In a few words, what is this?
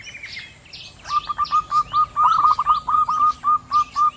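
zebra dove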